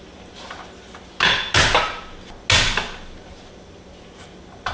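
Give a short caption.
Palm slapping the flat of a cleaver blade laid over garlic cloves, crushing them against a wooden cutting board. About five sharp whacks at uneven intervals, each ringing briefly.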